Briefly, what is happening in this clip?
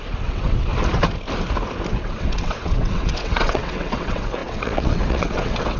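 Mountain bike riding over a rocky dirt trail: tyre noise with frequent clicks and rattles from the bike.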